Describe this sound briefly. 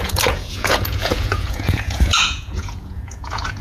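A dog eating dry kibble from a metal bowl, crunching in an irregular run of sharp bites with a couple of short pauses.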